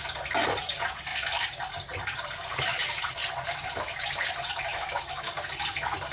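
Kitchen tap water running into a sink, with small clinks of dishes and utensils and one louder clatter about half a second in.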